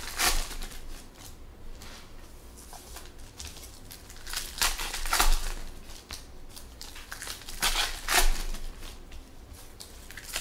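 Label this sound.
card pack wrapper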